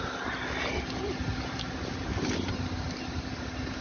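Car engine running at low speed as the car edges forward, heard from inside the cabin with the driver's window down: a steady low hum with a short click about halfway through.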